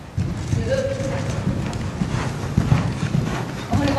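Hoofbeats of a horse cantering on the sand footing of an indoor riding arena, a run of dull thuds that starts about half a second in as the horse comes close.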